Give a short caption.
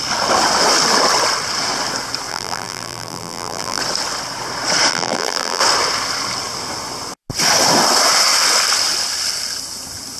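Small waves breaking and washing over a pebble beach.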